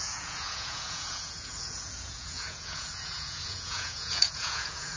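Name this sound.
spray can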